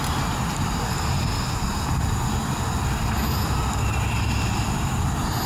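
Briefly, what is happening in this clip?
Outdoor background noise: a steady low rumble.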